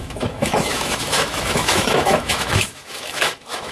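Plastic zip bag crinkling and rustling close by, with several sharp knocks, the loudest two about 2.5 and 3.2 seconds in.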